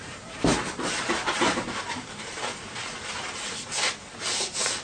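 Paper towel crinkling and rubbing as a small laser-cut wooden part is wiped by hand, with one sharp knock on the workbench about half a second in. The rustling comes in short bursts, thickest near the end.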